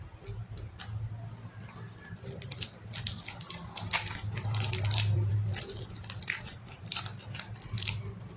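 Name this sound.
slime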